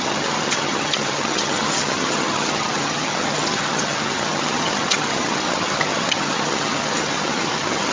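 A steady, even rushing noise with a few sharp clicks scattered through it.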